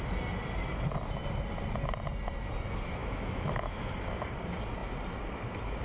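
Steady low rumble of a car driving on a city street, heard from inside the cabin through a dashcam, with a couple of brief faint blips partway through.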